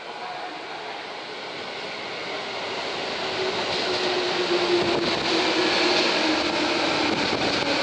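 Tobu 10030-series electric commuter train pulling into a station, its wheels running on the rails and growing louder as the cars pass close by. A steady whine comes from it through the middle of the passage.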